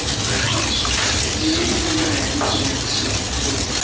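Spatula stirring semolina as it roasts for suji ka halwa in an aluminium pan, with a few short scrapes against the metal.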